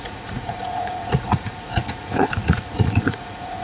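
Typing on a computer keyboard: an irregular run of key clicks, thickest through the middle, over a faint steady hum.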